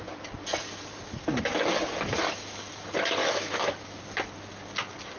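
Vegetables sizzling in a foil tray on a hot gas barbecue while being stirred and turned, with several loud scraping stretches and a few sharp clicks of the utensil against the foil. The heat is a little too high, crisping the vegetables too fast.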